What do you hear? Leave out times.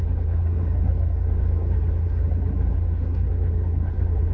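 Engine and travel noise heard from inside a vehicle crossing lake ice: a loud, steady low rumble.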